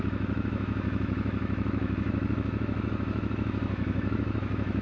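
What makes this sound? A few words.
motorcycle engine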